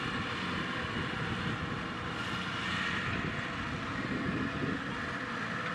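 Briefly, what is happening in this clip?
Kubota combine harvester's diesel engine running steadily as the machine drives along on its tracks.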